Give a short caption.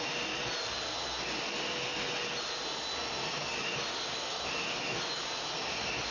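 Vacuum cleaner running with its nozzle drawn over a cat's fur.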